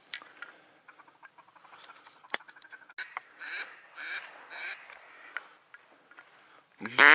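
Ducks quacking as they come in over the water: three short quacks about three and a half seconds in, then one much louder, longer quack near the end.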